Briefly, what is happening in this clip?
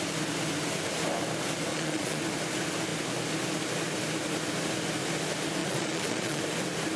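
Stainless steel rotary drum ginger washing machine running: water jets spraying inside the turning drum and water pouring out into the trough, over a steady low machine hum.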